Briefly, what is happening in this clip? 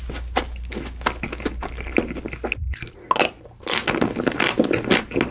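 Close-miked eating of chocolate sweets: bites.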